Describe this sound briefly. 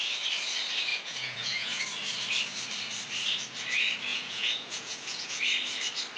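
Parrot nestlings chirping in a dense, unbroken stream of short, high calls.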